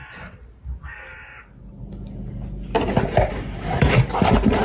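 A crow caws twice in the first second and a half. About three seconds in, a cardboard box of steel M6 bolts is handled: the cardboard rustles and the bolts clink against each other in sharp clicks.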